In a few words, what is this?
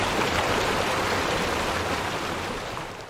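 running water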